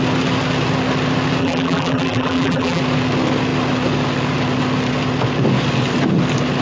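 Steady hum of a car's engine running, heard from inside the cabin, with a hiss of rain on the windshield.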